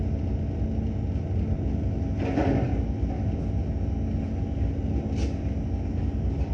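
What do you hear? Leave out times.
Ship's engine machinery running with a steady low hum.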